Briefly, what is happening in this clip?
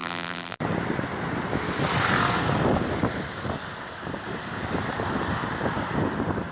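Road traffic at a city intersection.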